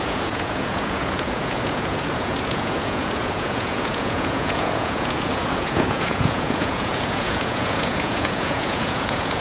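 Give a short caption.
Chopped vegetables sizzling in a frying pan over campfire embers: a steady hiss with scattered small crackles.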